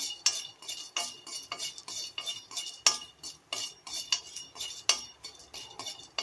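Spatula stirring cardamom pods dry-roasting in a metal kadai: faint, irregular clicks and scrapes of the spatula and pods on the pan, a few a second.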